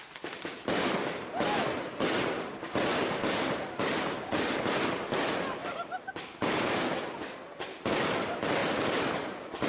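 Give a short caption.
Aerial fireworks bursting overhead in a continuous barrage: a dense wash of bangs and crackle.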